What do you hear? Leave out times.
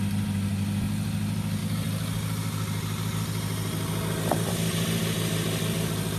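Kawasaki Ninja ZX-6R 600cc four-cylinder engine idling steadily.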